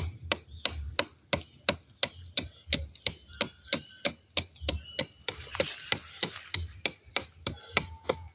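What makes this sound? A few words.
knife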